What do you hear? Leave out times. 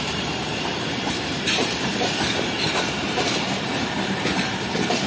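Passenger coaches of the 14 Down Awam Express rolling past, wheels clicking over the rail joints in a steady clatter.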